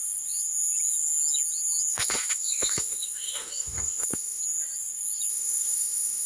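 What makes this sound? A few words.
insects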